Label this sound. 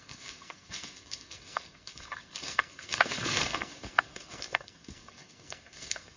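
footsteps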